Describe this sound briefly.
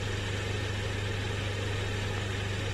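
Steady low mechanical hum of a film projector running, with no change in pitch or level.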